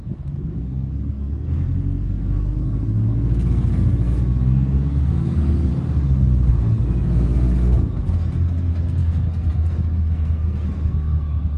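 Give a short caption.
Diesel engine of an Alexander Dennis Enviro400 double-decker bus, converted from gas to diesel, heard from the upper deck as the bus drives. The engine note rises and falls as it pulls through the gears.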